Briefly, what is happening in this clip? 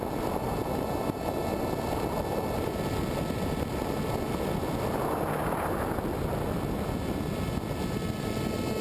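Wind rushing over a camera mounted on a Multiplex EasyStar RC glider in flight.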